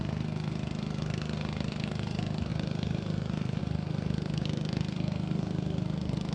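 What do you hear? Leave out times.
An engine running steadily at one even speed, a low hum with hiss above it.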